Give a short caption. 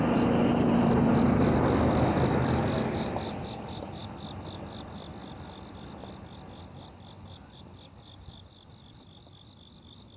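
Crickets chirring steadily in a fast, even pulse.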